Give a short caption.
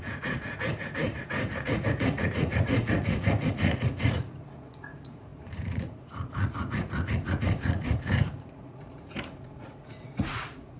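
Quick, repeated scraping strokes as whole horse mackerel are cleaned and scaled with a knife on a wooden cutting board.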